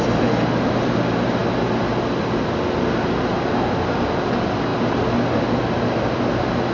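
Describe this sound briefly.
Steady whirring drone of electric pedestal fans, with a constant low hum, filling a large stone church.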